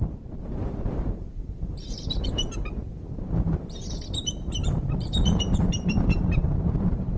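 Bald eagle calling: three runs of rapid, high, falling chittering notes, over a steady low rumble of wind on the microphone.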